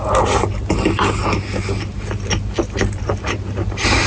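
A man chewing a mouthful of rice, with scattered light clicks of chopsticks against the bowl, the sharpest about a second in.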